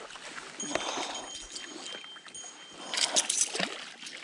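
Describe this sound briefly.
A hooked fish splashing at the surface in shallow water as it is reeled in on a spinning rod, several separate splashes and sloshes.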